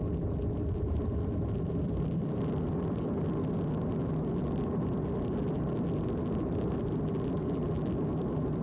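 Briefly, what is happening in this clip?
Jet airliner engines heard from inside the cabin.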